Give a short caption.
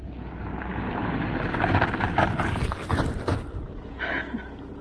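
A car approaching fast and passing close by on a gravel road, its tyres rushing and crackling on the gravel.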